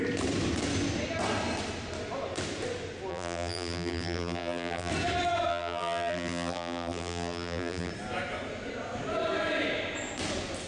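Dodgeballs thudding and bouncing on a hardwood gym floor, many sharp impacts across the stretch, echoing in a large gym, with players' voices calling out throughout.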